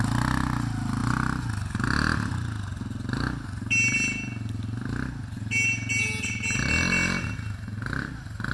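Small engine of a Polaris youth ATV running as it rides off, fading with distance. Two brief high-pitched tones sound about three and a half and five and a half seconds in.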